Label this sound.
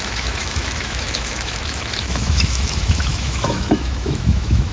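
frying oil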